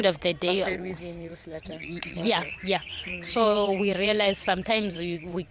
At the time of this interview, Linda is working as a National Volunteer with the Basilwizi Trust and she tells here about her work with the Media Clubs based in local schools and Basilwizi’s newsletter. Linda wants to become a journalist, to gain the skills and position of representing the Tonga people and their culture in Zimbabwe and beyond. Her vision is to establish a newspaper in ChiTonga….
The entire interview with Linda is archived here:
Zimbabwe, November 2012